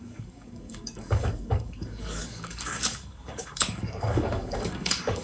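Close-up eating sounds of people eating boiled shellfish with their hands: chewing, lip smacking and scattered small clicks of shrimp and crab shell being picked apart, with a couple of soft thumps about one and a half seconds in.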